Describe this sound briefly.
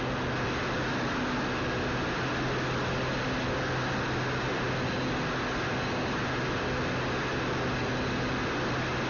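Electric motor and propeller of a Multiplex Easy Glider RC model plane running steadily in flight, heard through a camera mounted on the plane, loud and distorted with rushing air.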